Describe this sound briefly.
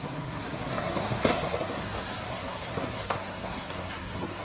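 Heavy diesel earthmoving machinery running steadily.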